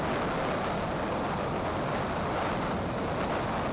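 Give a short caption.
Loud, steady wind rush over the microphone of a wing-mirror-mounted GoPro on a Suzuki Burgman 400 scooter riding at road speed.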